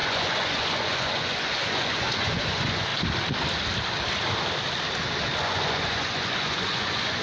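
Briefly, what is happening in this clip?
Steady rushing water noise.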